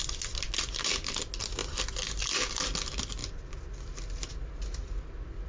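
Foil trading-card pack wrapper being torn open and crinkled by hand: a quick run of sharp crackling rips through the first three seconds or so, loudest about two and a half seconds in, then fainter crinkling as the pack is pulled apart.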